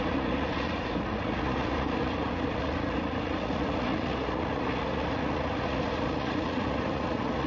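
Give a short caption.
Medical helicopter coming in to land: a loud, steady rotor beat with a fast low flutter under a steady engine whine.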